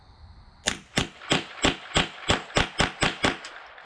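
Semi-automatic AR-style rifle fired rapidly, about ten shots at roughly three a second, starting about a second in.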